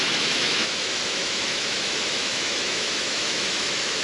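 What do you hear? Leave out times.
Waterfall.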